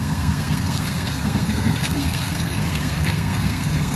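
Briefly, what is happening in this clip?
Tap water running and splashing into a stainless steel sink as cooked noodles are rinsed and worked by hand in plastic colanders, with a few light knocks of the colanders.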